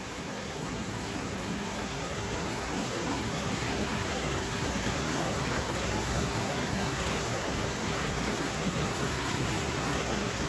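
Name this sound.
stream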